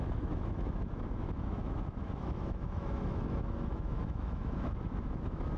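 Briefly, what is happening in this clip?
Motorcycle engine running at road speed with heavy wind rush over the microphone. The engine pitch rises and falls as the throttle is opened and closed through the bends.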